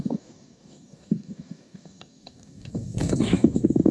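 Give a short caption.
Close handling noise as a caught snakehead is unhooked and held in a plastic kayak.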